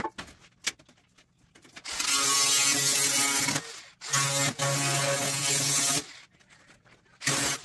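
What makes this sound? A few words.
power drill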